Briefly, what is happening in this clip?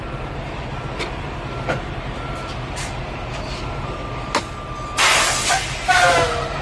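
Semi truck's diesel engine running slowly while it reverses.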